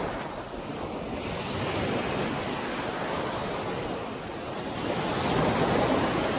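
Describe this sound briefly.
Small ocean waves breaking and washing up a sandy beach.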